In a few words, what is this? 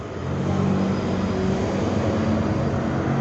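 vehicle engine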